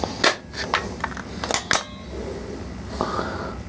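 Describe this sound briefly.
Irregular sharp plastic clicks and light knocks, about nine in all, as the Drillmaster 18-volt cordless flashlight is handled and switched on.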